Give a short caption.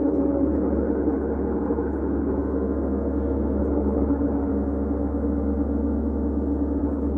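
Large tam-tam gong played with a small ball-headed mallet, sounding as one continuous wash of many overlapping steady tones.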